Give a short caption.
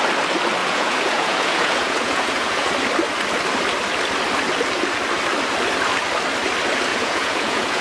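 Shallow rocky stream running steadily over and between stones.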